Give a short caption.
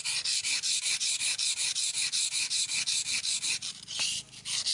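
Electric planer blade rubbed back and forth by hand on a wet sharpening stone: fast, gritty scraping strokes of steel on stone.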